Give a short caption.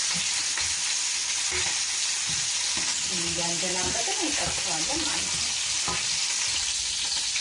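Lamb ribs sizzling steadily in oil in a frying pan, with occasional clicks and scrapes of metal tongs against the pan as the pieces are turned.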